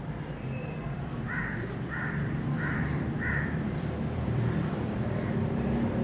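Four short, raspy animal calls in a quick, even series about half a second apart, over a steady low rumble.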